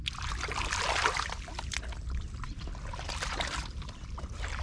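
Hands splashing and sloshing in shallow muddy water while groping for fish, in irregular bursts.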